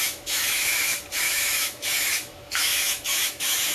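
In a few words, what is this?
aerosol spray can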